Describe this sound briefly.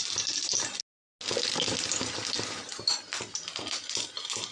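Oil sizzling and crackling as a vegetable tikki shallow-fries in a small non-stick pan, with many small pops.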